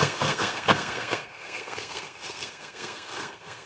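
A plastic grocery bag of chocolate-coated Chex cereal and powdered sugar being shaken by hand: crinkling plastic with the cereal pieces rattling inside. It is loudest in the first second or so, then goes on more quietly.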